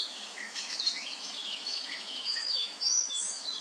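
Birds chirping: many short, high chirps overlapping one another, a little louder in the last second.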